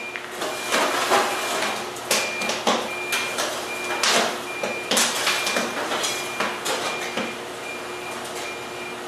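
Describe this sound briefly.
Large commercial kettle popcorn popper's load/dump alarm sounding a high, evenly repeated beep over the machine's steady hum: the signal that the batch has finished and the kettle is ready to be dumped.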